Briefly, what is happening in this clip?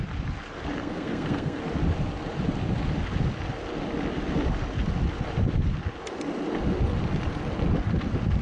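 Wind buffeting the microphone of a handlebar-mounted camera on a mountain bike while riding, mixed with tyre noise on the road surface and occasional knocks and rattles from the bike going over bumps.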